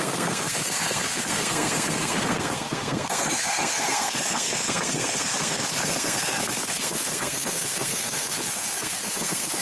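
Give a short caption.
Wood lathe running while a hand-held gouge cuts into a spinning grapefruit-wood vase, a steady rough hiss of shavings coming off the wood.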